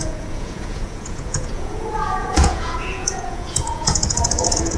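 Computer keyboard keys being pressed: scattered faint taps, one sharper key strike about two and a half seconds in, and a quick run of taps near the end.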